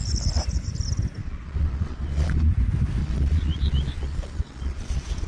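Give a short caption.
Wind buffeting the microphone in an open grass field as a gusty, uneven rumble.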